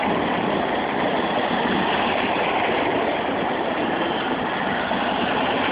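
Bicycle tyres running through shallow floodwater on a road, a steady rushing and swishing of water.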